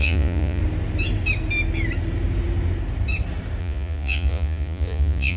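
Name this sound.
lapwing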